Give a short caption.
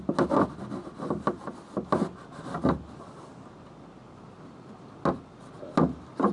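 Insect net's pole and frame knocking and rubbing against wooden wall boards: a dozen or so irregular knocks in clusters.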